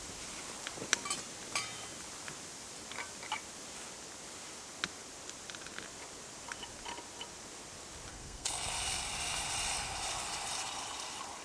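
Small clicks and ticks of a metal vacuum flask being handled and its cap unscrewed, then liquid poured from the flask into a metal pot, a sudden splashing rush that starts about eight and a half seconds in and lasts about three seconds before tailing off.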